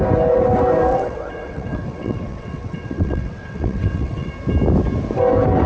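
Nathan K5HL five-chime horn of a GE GEVO freight locomotive, heard from a distance, sounding a long blast that ends about half a second in and another that starts near the end.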